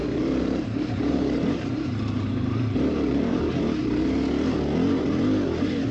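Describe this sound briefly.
Honda CRF250F dirt bike's single-cylinder four-stroke engine running under way, its pitch rising and falling with the throttle.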